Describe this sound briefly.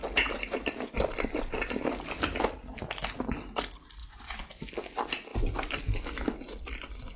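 Close-miked wet chewing and slurping of juicy steamed lamb dumplings eaten by hand, with smacking lips and squelching juice.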